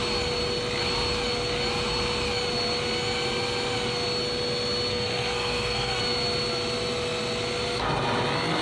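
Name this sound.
shop vacuum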